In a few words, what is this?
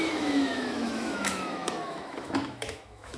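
vacuum cleaner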